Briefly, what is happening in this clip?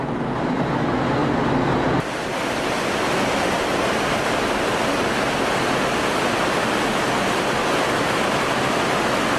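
Loud, steady rushing of sea water churned up by the six-metre propeller of a container ship in its wake at the stern.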